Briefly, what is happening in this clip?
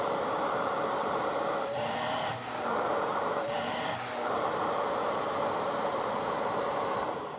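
Hoover Swivel XL Pet bagless upright vacuum cleaner running: a steady motor whine over rushing air.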